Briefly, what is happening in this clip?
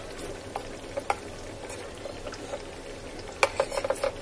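Steel spoon clinking and scraping against a stainless steel pot while turning gujiyas in sugar syrup: scattered light clinks.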